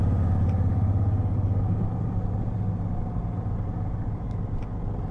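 Motorcycle engine running steadily with road and wind noise, heard from the moving bike.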